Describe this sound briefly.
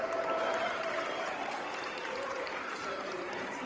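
Audience applauding.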